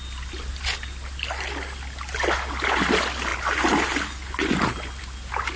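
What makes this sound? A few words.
water splashing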